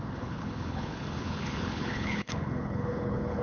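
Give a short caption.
Steady outdoor background noise with a low mechanical hum, like distant traffic.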